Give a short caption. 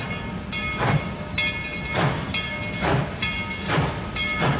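Steam locomotive approaching, its exhaust chuffing in a steady beat that grows louder and stronger, with its bell ringing over the chuffs.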